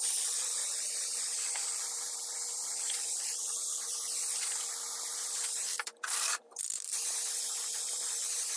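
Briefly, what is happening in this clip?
Aerosol can of Plasti Dip rubber coating spraying in long steady hisses, broken a few times by short gaps with sharp loud bursts.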